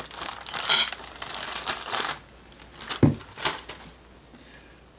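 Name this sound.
paper wrapping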